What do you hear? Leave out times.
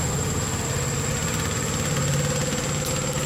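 Steady high-pitched insect drone from the forest.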